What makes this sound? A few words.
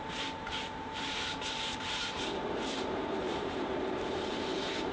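paintbrush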